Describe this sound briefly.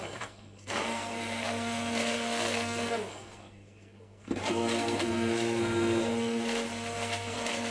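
Electric hand blender puréeing boiled vegetables for carrot soup in a pot.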